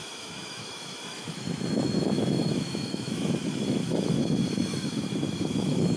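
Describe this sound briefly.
Blade SR electric RC helicopter hovering, its rotor and motor giving a steady high whine. Gusty wind buffets the microphone in two long rumbling gusts.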